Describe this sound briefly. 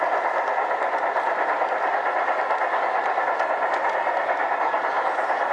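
LGB garden-scale model train running along its track, heard from on board at the front: steady rolling noise of wheels and motor, with a few faint clicks over the rail joints, over the constant din of an exhibition hall.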